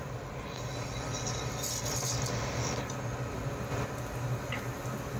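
Cumin seeds dropped into warm oil in a nonstick pan, giving a brief soft hiss and patter about one and a half seconds in, over a steady low hum, with a few faint clicks.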